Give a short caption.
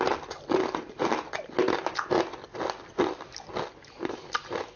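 Close-up crunching and chewing of crispy breaded fried chicken skin: a quick, irregular run of crunchy bites and chews.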